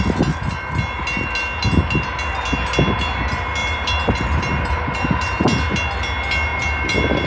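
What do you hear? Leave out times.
A Union Pacific freight led by an AC6000 diesel passes at track speed.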